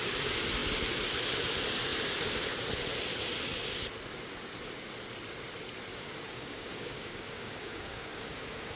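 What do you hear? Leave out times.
Water rushing and splashing over low stone ledges of a small seasonal waterfall, a steady rushing noise.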